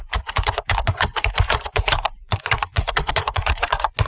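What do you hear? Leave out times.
Rapid computer keyboard typing, keys clicking in quick runs.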